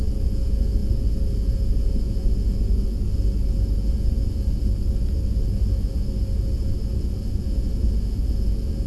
ferry Stockholm-Helsinki, contact
2nd deck of the ferry, a cabin. 4 channels recording: convebtional and contact mics
15 October 2017, 22:50